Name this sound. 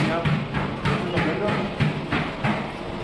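hiss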